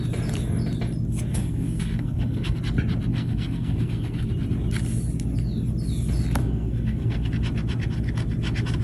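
A metal bottle-opener scratcher scraping the coating off a scratch-off lottery ticket in a run of short, faint strokes.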